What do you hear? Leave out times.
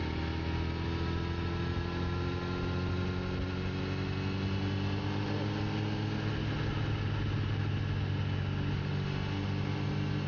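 Sport motorcycle's engine heard from on board while riding, its revs climbing slowly and easing off several times through the bends, over a steady rush of wind noise.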